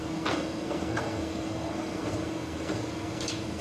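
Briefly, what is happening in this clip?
Factory machinery running with a steady hum and a pulsing low rumble, broken by a few sharp metal knocks.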